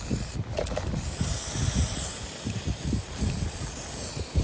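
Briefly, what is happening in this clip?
Aerosol can of blue hoof spray hissing onto a sheep's hoof.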